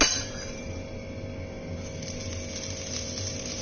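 A sharp metal clank at the start, then a steady sizzle as hot ghee with fried fennel and cinnamon is poured from a small steel kadai into the potol curry as a final tempering.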